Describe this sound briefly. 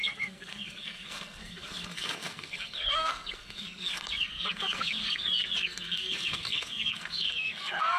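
A brood of baby poultry peeping: many rapid, high, short chirps.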